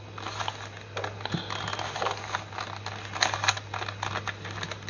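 Plastic 3x3 Rubik's cube being twisted in the hands: layers turning with a quick, irregular run of small clicks and rattles.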